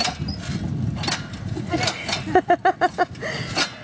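Small four-wheeled rail draisine with metal wheels rolling along narrow-gauge track: a low rumble with scattered sharp clicks and knocks from wheels and rails.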